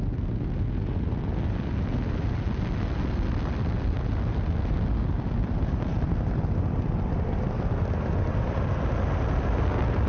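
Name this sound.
rumble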